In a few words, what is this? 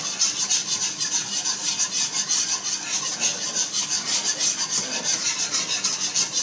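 whisk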